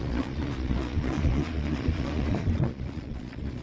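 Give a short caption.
Rock crusher running with stone being broken in it.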